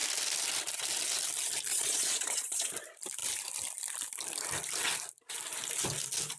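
Plastic packaging crinkling and rustling as a plastic-wrapped microfiber duster is handled and lifted out of a cardboard box, with a couple of brief breaks.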